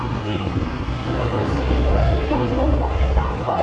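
Kymco Like 125 scooter riding on the road, its engine and a low wind rumble on the microphone running steadily, the rumble stronger from about halfway in. A voice talks over it.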